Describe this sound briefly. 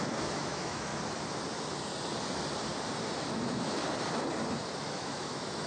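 High-pressure water jet from a BTALI 4 HP commercial pressure washer spraying onto a car's windscreen and body panels, rinsing off shampoo foam: a steady hissing rush.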